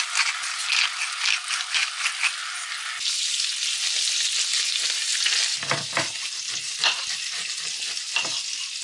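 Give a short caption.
Food sizzling in an oiled frying pan, with sharp knife strokes on a wooden cutting board as cabbage is shredded.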